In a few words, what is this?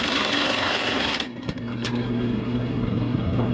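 sewing machine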